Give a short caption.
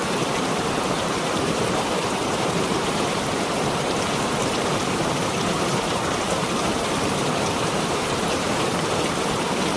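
Steady rain: an even, unbroken hiss of falling drops with faint fine ticks, holding the same level throughout.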